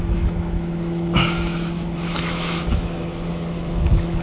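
A steady low engine drone, like an outboard motorboat running some way off, under wind rumbling on the microphone. Two short splashy rushes come about one and a half and two and a half seconds in, as the hooked flathead is drawn through the shallow water.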